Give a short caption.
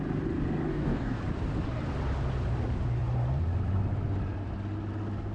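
Bass boat's outboard motor running at speed, with a rush of wind and water.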